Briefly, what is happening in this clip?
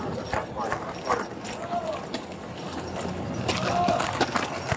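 Footsteps and the rattle of duty gear picked up by a body-worn camera on a walking officer.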